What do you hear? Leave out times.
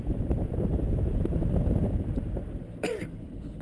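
Vehicle driving noise heard from inside the cabin.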